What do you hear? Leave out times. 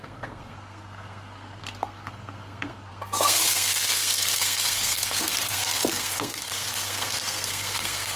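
Onions, green chillies and potato pieces sizzling in hot oil in a wok, a steady frying hiss with a few sharp knocks now and then.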